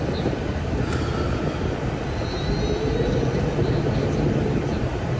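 Nissan Fairlady Z (Z34) on the move: steady low engine and road rumble. A few faint high chirps come near the middle.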